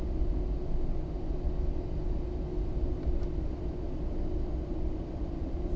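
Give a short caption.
Inside the cabin of an Airbus A320 near the wing: the jet engines and airframe give a steady low rumble with a constant hum over it as the airliner taxis onto the runway.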